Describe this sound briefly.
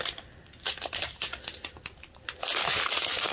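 Small clear plastic bags of square diamond-painting drills crinkling as they are handled and flipped through, with scattered sharp ticks.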